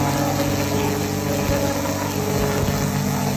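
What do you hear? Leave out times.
String trimmer running steadily at speed as its spinning line edges grass along a concrete sidewalk.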